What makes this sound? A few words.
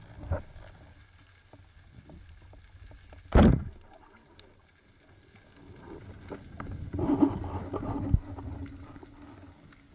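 speargun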